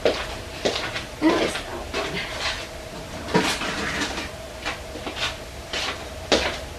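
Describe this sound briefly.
Kitchen handling noise: a string of short knocks and clicks from a saucepan being moved and set on the stove and cupboard doors being worked, over a steady faint hum.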